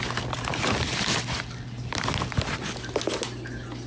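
A plastic bag full of small rockets on wooden sticks is handled and lifted, giving plastic rustling and the sticks clattering against each other, with several sharp clicks. The loudest click comes about two seconds in.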